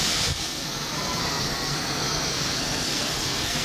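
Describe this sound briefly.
Steady roar of a large waterfall plunging into its pool.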